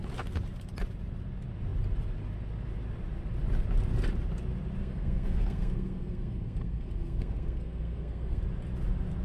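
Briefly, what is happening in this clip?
Car driving, heard from inside the cabin: a steady low rumble of road and engine noise, with a faint hum running through it. About ten short, sharp knocks or clatters break in at irregular moments.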